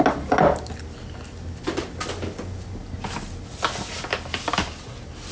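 A few sharp wooden knocks, loudest about half a second in, then softer clicks and taps: a small wooden salt cellar being handled and set down on a wooden counter beside halved napa cabbages.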